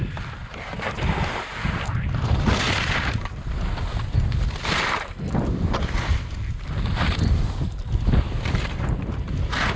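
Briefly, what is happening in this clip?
Wind rushing over an action-camera microphone while skiing fast down a steep chute, with skis scraping over crusted snow through the turns.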